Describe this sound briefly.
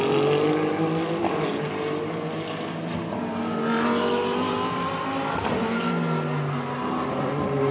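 Endurance race cars (Hypercars and GT3s) running at full throttle past the trackside, several in turn, each engine's pitch climbing as it accelerates and dropping back at the gear changes.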